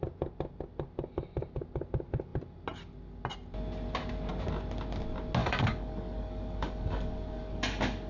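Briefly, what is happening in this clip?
Chef's knife chopping chicken liver on a cutting board, mincing it to a paste.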